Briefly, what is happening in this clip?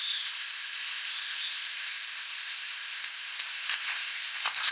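Steady faint hiss.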